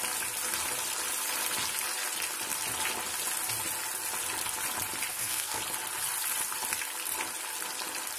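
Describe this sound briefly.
Boneless chicken pieces deep-frying in hot oil in a kadai: a steady, dense sizzle with fine crackling, the pieces stirred with a metal spoon.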